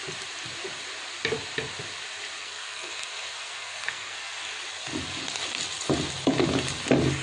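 Chopped onions and green chillies sizzling steadily in hot oil in a nonstick wok. A wooden spatula knocks a few times, then stirs and scrapes more busily from about halfway through, working in the chilli powder.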